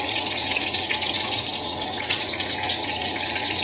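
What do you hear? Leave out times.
Eggplant slices shallow-frying in hot oil in a pan, a steady sizzle as they brown toward golden.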